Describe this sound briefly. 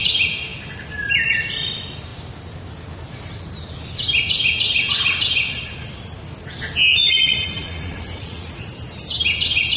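Birds singing.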